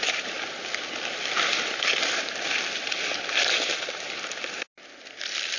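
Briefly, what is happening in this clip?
Dry leaf litter and twigs rustling and crackling as chanterelle mushrooms are picked by hand close to the microphone, with a few sharper snaps and clicks.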